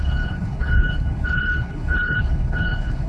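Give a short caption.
Reversing alarm on road-paving machinery beeping at an even rate throughout, over the steady low rumble of the road roller's and paver's engines.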